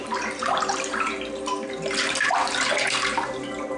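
Bathwater sloshing and splashing in a filled bathtub as bodies shift in it, in uneven swishes that are loudest a little past two seconds in.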